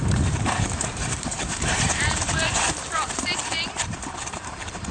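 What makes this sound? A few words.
horse hooves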